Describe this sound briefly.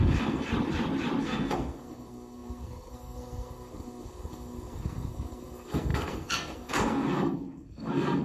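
Old fire truck engine being cranked by its starter in three long attempts, with short clicks between them, and never catching: a cold-weather no-start.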